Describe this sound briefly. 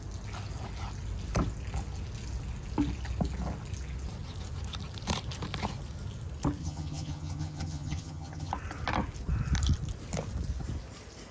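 Knife cutting up raw chicken on a wooden cutting board: irregular knocks and clicks of the blade against the board, with wet, squelchy handling of the meat.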